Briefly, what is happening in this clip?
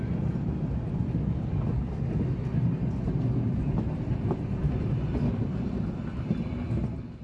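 Vintage passenger coaches rolling past close by: a steady rumble of steel wheels on the rails with a few faint clicks.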